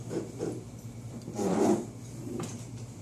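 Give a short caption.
Rustling and shuffling of fabric and handling noise as caps are put on, over a steady low hum.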